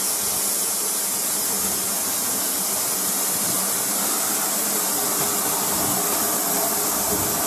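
Steady hiss of steam on the footplate of Peppercorn A1 Pacific steam locomotive 60163 'Tornado', with faint steady tones underneath.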